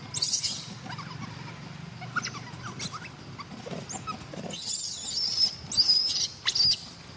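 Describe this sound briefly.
Macaques giving high-pitched, wavering squeals in several short bouts.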